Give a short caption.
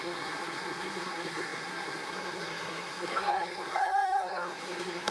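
Electric leaf blower running steadily, blowing air into a plastic-sheet blob to inflate it: a constant rush of air with a steady motor whine.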